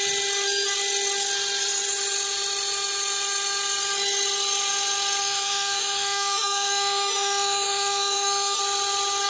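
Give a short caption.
CNC router spindle running with an end mill cutting a clamped metal plate: a steady whine made of several tones over the hiss of the cut.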